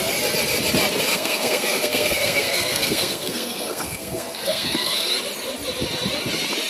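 Battery-powered Power Wheels ride-on toy truck driving over grass, its electric drive motors and gearboxes whining, the pitch wavering as it moves. A second ride-on toy runs close behind it.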